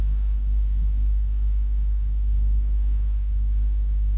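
Steady low hum with a faint hiss and nothing else: the recording's background noise between spoken lines.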